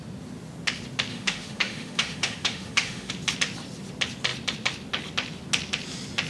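Chalk tapping against a blackboard while writing: a quick irregular run of sharp clicks, about four a second, starting about half a second in, over a steady low room hum.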